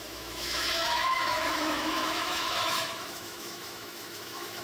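The spindle of a robotic CNC router milling EPS foam: a steady whine under the bit cutting the foam. The cutting swells to a louder hiss with a high whine about half a second in, lasts about two seconds, and then drops back.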